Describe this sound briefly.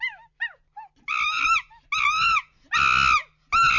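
Vervet monkey calling: a few short, high chirps that fall in pitch.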